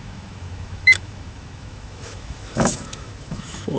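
Fluke 1625 earth ground tester giving one short, high beep about a second in, as a ground-resistance measurement finishes. A brief rustle of handling noise follows near the three-second mark.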